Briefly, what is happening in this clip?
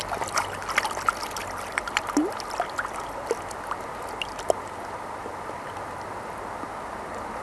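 Steady rush of a shallow river flowing over stones.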